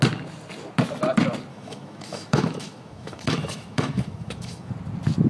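A basketball bouncing on a paved driveway: about six sharp bounces at uneven intervals, the loudest about two seconds in.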